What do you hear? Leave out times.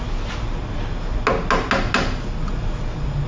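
Light metallic clinks.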